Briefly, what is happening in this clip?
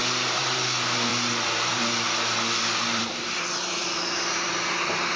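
3M 6-inch random orbital air sander running over a solid surface countertop, its pitch wavering as it is worked across the surface, with a dust-extraction hose drawing air.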